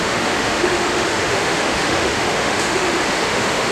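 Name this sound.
rain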